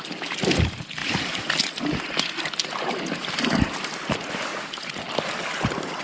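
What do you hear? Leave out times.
Vendace being picked by hand out of a wet seine net: the wet slapping and patter of fish and mesh, with a few soft thumps.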